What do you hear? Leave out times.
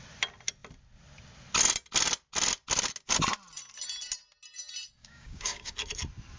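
Socket wrench with an 18 mm deep socket working a nut on a car's front suspension: after a quiet start comes a run of about five short, loud metallic strokes.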